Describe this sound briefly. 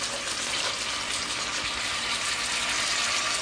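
Butter sizzling in a stainless-steel saucepan on a hot plancha, a steady frying hiss under the sweet potatoes.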